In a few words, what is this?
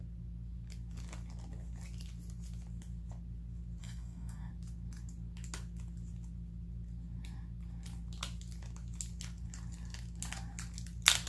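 plastic bag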